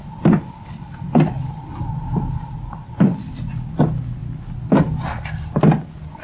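Hands pressing and kneading a large mound of fluffy shaving-foam slime on a wooden table, with a short squish at each press, about once a second.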